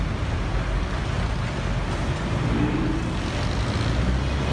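Jeepney engine running with road and traffic noise, heard from on board the moving vehicle as a steady low drone.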